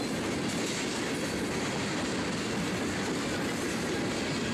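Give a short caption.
Freight cars of a long train rolling past close by: a steady rumble of steel wheels on rail, with high-pitched wheel squeal coming and going.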